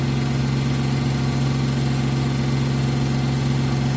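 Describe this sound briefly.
AEG Lavamat front-loading washing machine running late in a full wash programme, a loud, steady hum that holds one pitch without change.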